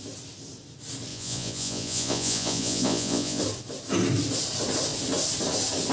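Quick, scratchy rubbing strokes on a writing surface, going on for several seconds, with one thump about halfway through.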